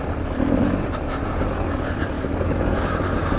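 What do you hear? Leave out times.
Beta 300 RR two-stroke dirt bike engine running at low revs over rocky ground, the revs rising and falling with constant short throttle changes.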